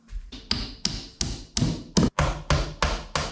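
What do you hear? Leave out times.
Hammer driving a nail into a wooden panelling strip on the wall.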